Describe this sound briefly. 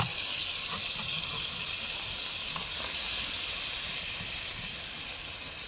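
Cauliflower mushroom sizzling steadily as it sautés in butter in a small frying pan, with a few light clicks of a metal fork stirring against the pan.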